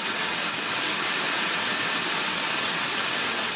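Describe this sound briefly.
JetCat P300-RX model turbine engine running with a high whine.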